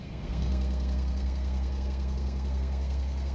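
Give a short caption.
Leyland National 2 bus engine running, heard from inside the passenger saloon.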